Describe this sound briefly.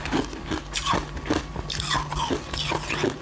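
Crushed ice being bitten and chewed, picked up close by a lapel microphone: a dense, irregular run of sharp crunches and cracks.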